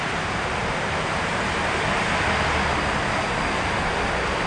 Yonghe, New Taipei City - Firework
Firework, Sony ECM-MS907, Sony Hi-MD MZ-RH1